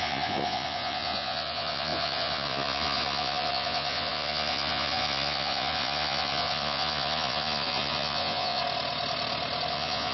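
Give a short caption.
Ford 6610 tractor's four-cylinder diesel engine running steadily under load as it pulls a disc harrow through clay soil, with a steady high whine over the engine note.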